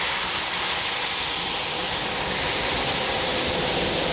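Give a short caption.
Eurofighter Typhoon's twin Eurojet EJ200 turbofans running at taxi power as the jet taxis past: a loud, steady jet whine and hiss with a high, thin whistle held throughout.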